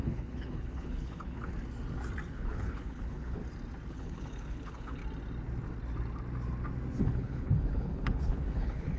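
A car driving on a rough unpaved road, heard from inside the cabin: a steady low engine and road rumble with a few short knocks and rattles from the bumpy ride.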